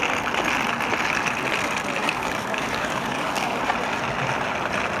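Outdoor city ambience: a steady wash of traffic noise, with a few short, sharp clicks, the sharpest about three and a half seconds in.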